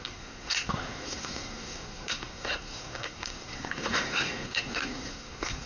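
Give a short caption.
Irregular light metal clicks and scrapes as a screwdriver is worked against a Phillips bit socket stuck on a 3/8-inch ratchet's drive, trying to pry it off. The socket is stuck fast.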